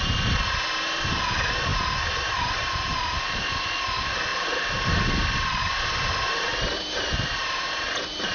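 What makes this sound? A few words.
cordless drill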